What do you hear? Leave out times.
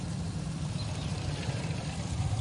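Motorcycle engines running.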